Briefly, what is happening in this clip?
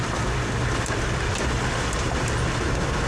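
Car driving along a road: steady engine and tyre noise, with a few faint clicks and rattles scattered through it.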